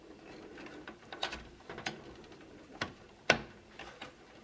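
Sharp plastic clicks and light handling as a DDR2 RAM module is worked into its motherboard slot and the slot's retention clips are pressed. There are four or five separate clicks; the loudest comes about three and a half seconds in.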